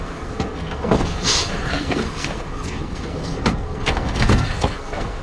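A steady low rumble of wind and water around a fishing boat at sea, with several sharp knocks and clunks, the loudest about half a second in and again about four seconds in.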